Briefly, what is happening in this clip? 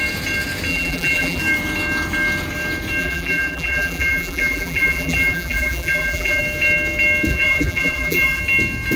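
Railway tank cars rolling through a level crossing, with a low rumble and wheels clacking over the rail joints, while the crossing's warning bell rings steadily.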